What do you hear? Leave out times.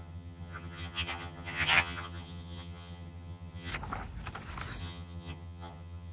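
Glossy pages of an album's photo book being turned by hand: quiet, occasional paper swishes and small taps of fingers on the pages.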